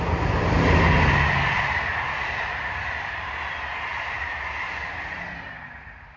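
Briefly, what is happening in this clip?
SNCF BB 26000-series electric locomotive and its Intercités coaches passing at speed.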